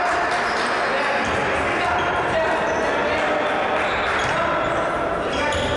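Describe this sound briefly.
A basketball being bounced on a hardwood court during live play, echoing in a large sports hall, with voices talking and calling throughout.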